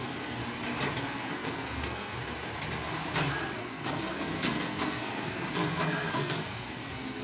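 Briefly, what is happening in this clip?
Industrial workshop noise: sharp metal clanks and knocks at irregular intervals over a steady machinery hum, as heavy welded steel columns are handled and set upright.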